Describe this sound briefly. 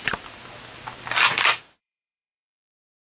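Spring airsoft pistol shot.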